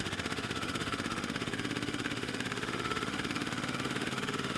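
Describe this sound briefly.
Single-cylinder diesel engines of two-wheel walking tractors running under load as they haul loaded trailers through deep mud, with a rapid, even beat. The engine sound changes abruptly a few times where different shots are cut together.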